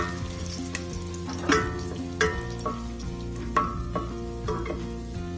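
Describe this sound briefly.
Curry leaves and cumin seeds sizzling in hot oil in a stainless steel pot while a wooden spatula stirs them.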